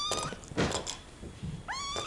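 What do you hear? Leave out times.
Very young kittens mewing over and over in short, high-pitched calls that rise and fall in pitch, with a few short knocks in between.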